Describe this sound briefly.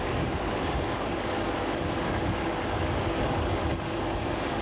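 Strong wind blowing across the camcorder microphone, over surf breaking on a rocky shore.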